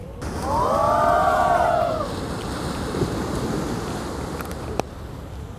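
A single wordless voice sound, rising and then falling in pitch over about two seconds, followed by a steady background hiss.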